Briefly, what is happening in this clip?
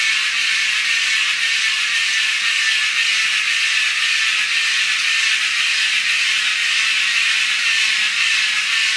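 Toy wall-climbing car's small electric motor driving its two suction pumps, a steady high-pitched whir as it climbs a window pane.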